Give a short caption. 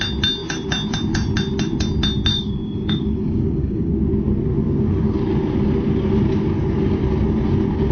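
Hand hammer striking a 1095 high-carbon steel knife blade on a railroad-track anvil to flatten out the hammer marks.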